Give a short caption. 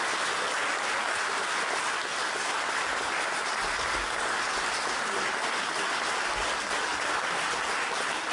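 Audience applauding steadily in a hall.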